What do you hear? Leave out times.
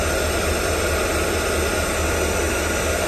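Handheld hair dryer running with a steady hum and airflow hiss.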